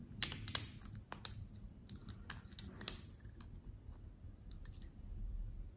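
Small plastic lipstick tubes clicking and clacking as they are handled and a cap is pulled off: a handful of sharp clicks, the loudest about a half and about two and a half seconds in.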